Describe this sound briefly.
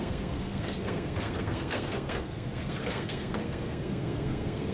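A boat engine running steadily at idle.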